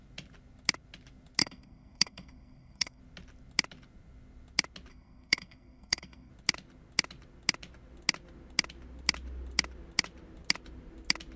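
Single sharp presses on a computer keyboard, one roughly every half second to second and about eighteen in all, as blank lines are deleted one at a time from a block of text.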